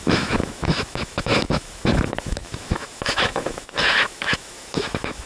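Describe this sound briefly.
Two sharp clicks.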